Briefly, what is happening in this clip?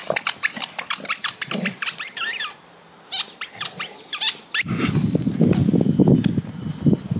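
A dog's rubber squeaky toy squeaking over and over as the dog bites it: quick clusters of short, wavering squeaks.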